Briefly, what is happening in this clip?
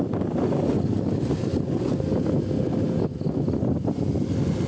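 Motorcycle engine running steadily while riding along a road, with wind rumbling on the microphone.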